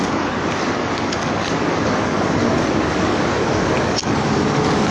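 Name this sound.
traffic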